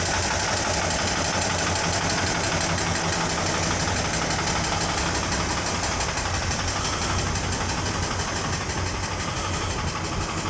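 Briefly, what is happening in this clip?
1946 Chevrolet panel truck's inline six-cylinder engine idling steadily.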